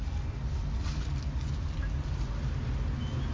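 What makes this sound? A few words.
cleaver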